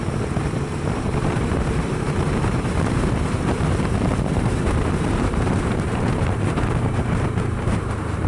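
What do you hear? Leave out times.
Kawasaki Versys 650's parallel-twin engine running at road speed under wind rush on the microphone.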